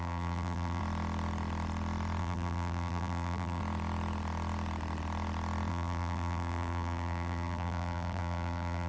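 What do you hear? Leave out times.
Homemade replica of a 1945 Thorning Monsun two-stroke model diesel engine running steadily at an even speed.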